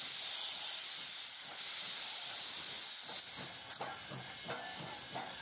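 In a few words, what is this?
steam locomotive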